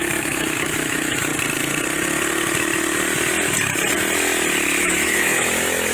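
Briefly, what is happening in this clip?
Apollo DB-36 250cc dirt bike's four-stroke single engine running close up.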